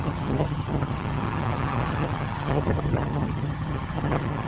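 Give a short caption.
Wind buffeting the microphone of a Teverun Fighter Supreme 7260R electric scooter riding along a road, with car traffic alongside.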